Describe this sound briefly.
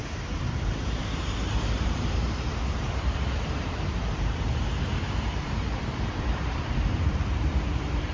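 City street ambience: steady road traffic noise of passing cars and other vehicles.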